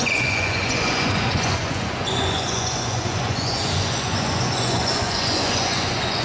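Basketball being dribbled and bouncing on a wooden gym floor during play, with players' voices echoing in the large hall.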